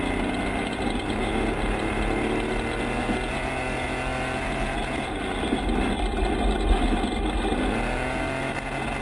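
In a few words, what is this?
truck engine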